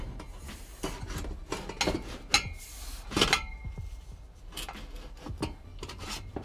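A stainless steel exhaust pipe being handled and fitted up under a car: scattered metal clinks, knocks and rubbing. The loudest clanks come around the middle, each followed by a brief ring from the pipe.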